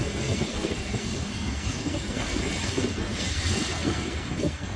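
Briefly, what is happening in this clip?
Freight cars of a Norfolk Southern train rolling past, loaded lumber flatcars and boxcars, with a steady low rumble and clicking of wheels over the rail joints. Thin, high wheel squeals come and go.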